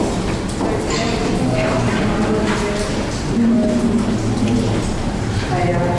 Zlatý kůň, Koněprusy, Česká republika - inside the caves of Koněprusy
sounddocumentary from the tour inside the Caves
Střední Čechy, Česko, European Union, 19 June